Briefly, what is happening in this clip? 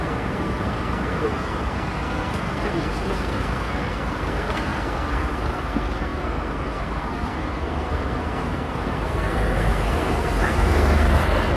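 Busy city street traffic: cars, taxis and double-decker buses running past with a steady engine rumble, and passers-by talking.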